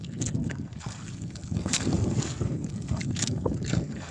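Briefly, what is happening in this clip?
Wind buffeting the microphone in a low, fluctuating rumble, with scattered sharp clicks and knocks.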